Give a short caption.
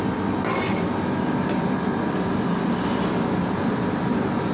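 Metal spatula scraping across a steel cold plate as it rolls a frozen sheet of ice cream into rolls.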